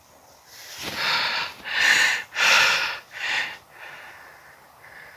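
A person breathing out heavily four times in quick succession, the second and third breaths the loudest.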